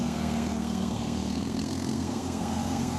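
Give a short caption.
Several Briggs & Stratton LO206 single-cylinder four-stroke kart engines racing together, a continuous engine drone whose pitch rises and falls as the karts accelerate off the turn and pass by.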